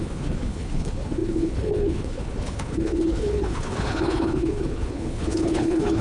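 Pigeons cooing: short, low, warbling coos repeated every second or so.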